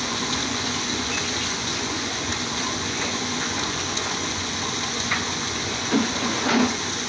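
Pan of saag spinach cooking over a low gas flame, sizzling steadily. Two brief knocks about five and a half and six and a half seconds in.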